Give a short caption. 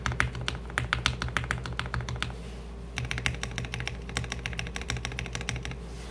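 Gerald65 custom mechanical keyboard with an acrylic case and plate and lubed linear switches (Tecsee Blue Velvet on the alphas, Gateron Red Ink V2 on the modifiers), with the board sitting on a bare desk.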